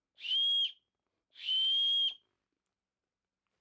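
Hand-turned bocote wooden keychain safety whistle blown twice, a short blast and then a longer one, each on one steady high note. Pretty loud.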